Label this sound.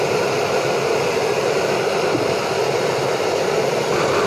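camping stove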